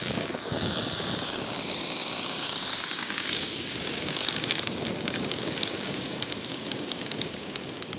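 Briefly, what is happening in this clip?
Engine and propeller of a large radio-controlled scale Piper Cub model in flight, the note sweeping up and down in pitch as it flies past. It grows louder into a low pass before cutting off abruptly, leaving a quieter steady hum.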